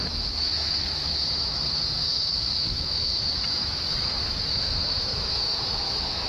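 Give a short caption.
Steady high-pitched drone of a cicada chorus, with wind rumbling on the microphone.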